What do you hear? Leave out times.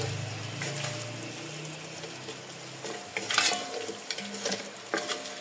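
A wooden spoon stirring chicken pieces in a large metal degchi, scraping and knocking against the pot a few times over the sizzle of the chicken frying in oil with ginger-garlic paste and a little water.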